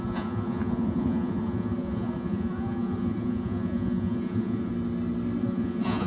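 Matcha latte poured from a shaker over ice in a plastic cup, over a steady low hum of cafe machinery; a short clatter about six seconds in.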